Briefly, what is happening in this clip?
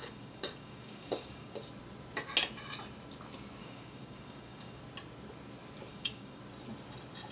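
Fork and knife clinking and scraping against a dinner plate while cutting food.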